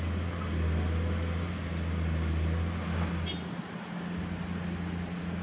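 Komatsu PC210 excavator's diesel engine running steadily, a low hum. About three and a half seconds in, the sound changes to a quieter, different engine hum of heavy machinery at a construction site, which falls off near the end.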